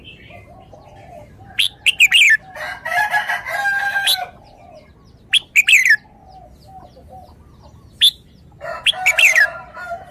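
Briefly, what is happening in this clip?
Red-whiskered bulbul singing.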